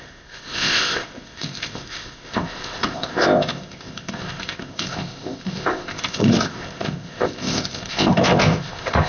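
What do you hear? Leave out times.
Turbocharger being refitted to an engine: scattered clinks, knocks and scraping of metal parts and hand tools.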